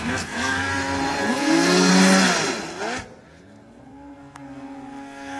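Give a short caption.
Snowmobile engine revved in quick repeated throttle bursts.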